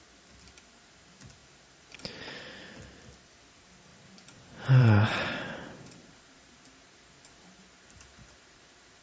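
A man breathes in near the microphone, then lets out a voiced sigh that falls in pitch about four and a half seconds in, with faint computer mouse clicks scattered throughout.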